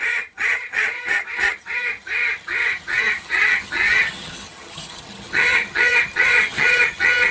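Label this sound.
duck call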